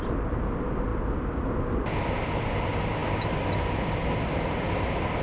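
Steady airliner cabin noise, a low rumble with hiss. About two seconds in it changes abruptly to a brighter hiss with a faint steady hum.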